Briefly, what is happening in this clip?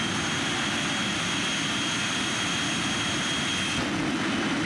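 Jet engine of a jet-powered truck running steadily at high power, blasting into a school bus.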